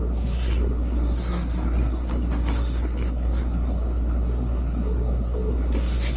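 Paper rustling as the pages of a coloring book are turned: one soft rustle about half a second in and another near the end, over a steady low hum.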